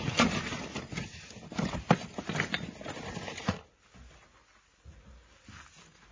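Hands rummaging through a cardboard box of Christmas baubles: quick clicking and rustling as the ornaments knock against each other and the cardboard. About three and a half seconds in it stops abruptly, leaving only faint rustling and a few soft thumps.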